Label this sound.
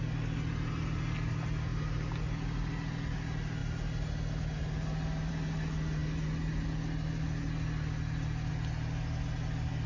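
car engine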